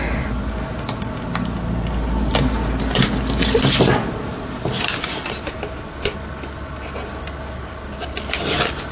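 Double-sided Tear & Tape adhesive being pulled off its roll and pressed along the edge of cardstock: a short tearing sound about three and a half seconds in, with light clicks and rustling of the card being handled, busier near the end.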